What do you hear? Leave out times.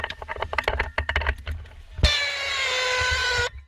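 Paintball markers firing in rapid, irregular pops.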